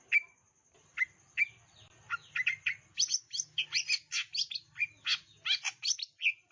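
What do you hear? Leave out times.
Long-tailed shrike (cendet) singing.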